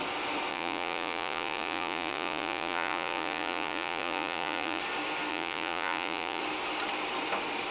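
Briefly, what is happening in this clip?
Automatic carbide-tipped (TCT) circular cold saw cutting steel bar stock. The machine noise is loud and steady.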